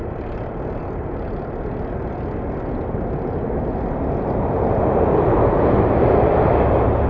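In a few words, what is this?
jet airliner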